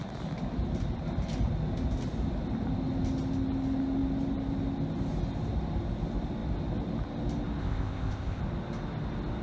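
Bombardier Flexity Freedom light rail vehicle heard from inside the passenger cabin while under way: a steady low rumble of the wheels on the rails. A humming tone from the drive rises slightly over a few seconds near the middle, then fades.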